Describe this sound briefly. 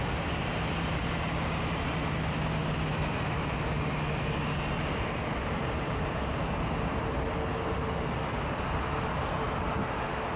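Airbus A319-111's CFM56 turbofan engines running at idle thrust while it taxis: a steady engine noise with a low hum.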